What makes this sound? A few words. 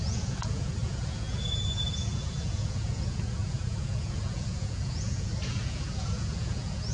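ambience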